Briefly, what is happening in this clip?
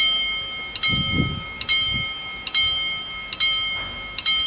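Level-crossing warning bells ringing in a steady, even series of strikes as the crossing activates.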